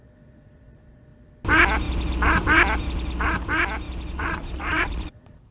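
A duck quacking in a series of about seven quacks. It starts about one and a half seconds in and cuts off suddenly about five seconds in.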